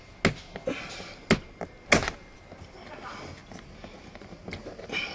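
Three sharp knocks on hard plastic in the first half, the last one loudest, as a stuck door courtesy light is worked at to free it from its housing in a car door. Softer clicks and a brief scrape follow near the end.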